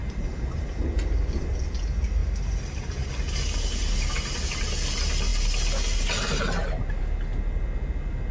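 Water bubbling in a tall glass beaker bong as smoke is drawn through it. The bubbling builds for a few seconds, then a short, louder rush comes about two-thirds of the way in as the bowl is pulled and the hit is cleared.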